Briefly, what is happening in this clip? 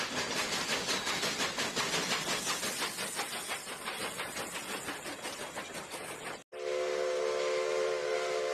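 Steam locomotive working toward the camera, its exhaust chuffing in a fast, even beat over steam hiss, growing louder as it nears.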